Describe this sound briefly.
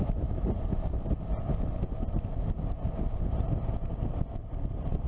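Motorcycle riding at a steady cruise: an engine note that drifts slightly in pitch over heavy wind buffeting on the camera microphone.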